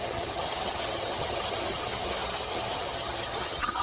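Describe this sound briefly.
Country chicken chukka frying in sesame oil in a pan, sizzling steadily, with the freshly added pounded masala.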